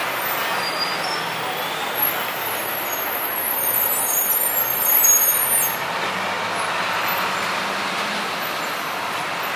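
City street traffic: buses and cars running along the road, a steady mix of engine and tyre noise. A thin, very high squeal sounds from about two to five and a half seconds in, where the traffic is loudest, and a low engine hum is heard near the end.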